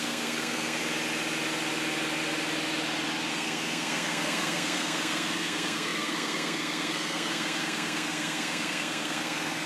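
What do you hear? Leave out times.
Light single-engine propeller plane's engine and propeller droning steadily in cruise flight, heard inside the cockpit: an unbroken drone with a few held tones under a broad hiss.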